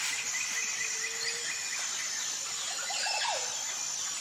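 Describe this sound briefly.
Insect and bird ambience: a steady high insect hum, rapid pulsing insect trills at intervals, and scattered bird chirps.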